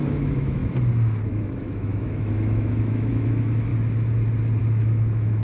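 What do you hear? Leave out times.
Car engine running under way, heard from inside the cabin: a low steady hum that steps up and down in pitch a few times as the revs change.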